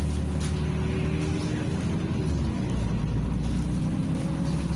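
Inside a moving LiAZ 5292.67 city bus: its YaMZ-53624 engine and ZF automatic gearbox running under way with a steady low drone, whining tones and road noise. About halfway through the whining tone steps down, then a new one slowly climbs.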